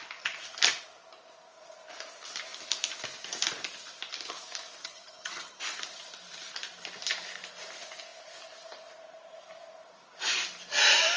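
Tissue-paper gift wrapping crinkling and tearing as a cockapoo puppy noses and tugs at a wrapped present. The crackling comes in short, irregular spells, with a louder rustle near the end.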